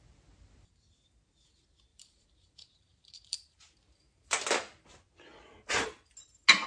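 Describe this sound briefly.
Benchtop drill press started, running and countersinking the screw holes of an aluminum beater bar, in two runs with louder bursts of cutting in each.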